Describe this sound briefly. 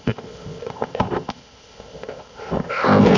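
Brush and twigs rustling and crackling as someone walks through forest undergrowth, branches scraping close past the microphone.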